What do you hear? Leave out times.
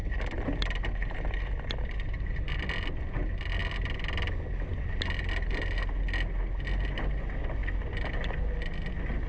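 Steady rush of wind on the microphone and water against the hulls of a Hobie Cat 16 catamaran sailing fast, with a deep rumble underneath.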